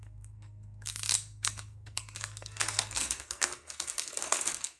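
Plastic wrapping crinkling and tearing as it is peeled off a small cardboard eyeshadow palette box: a dense run of crackles starting about a second in and carrying on until near the end.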